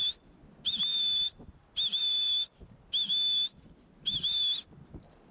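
Dog whistle blown in five short, shrill blasts about a second apart. Each blast is one steady high tone with a brief dip at its start. It is a recall signal to a hunting dog.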